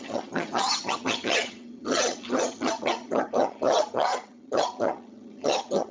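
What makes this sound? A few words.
pig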